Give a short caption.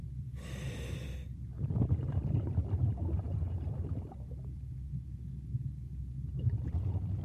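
A diver breathing, heard underwater.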